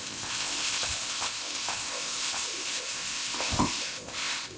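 Cabbage and bell peppers sizzling in hot oil in a frying pan as they are stir-fried. A few knocks from the pan and vegetables come near the end as the pan is tossed, and the sizzle briefly dips.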